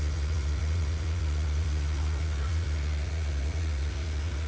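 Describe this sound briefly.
Diesel engine of a standing passenger train idling with a steady, deep hum.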